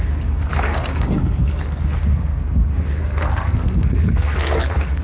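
Wind buffeting a phone microphone as a steady low rumble, with small waves lapping softly at the shore.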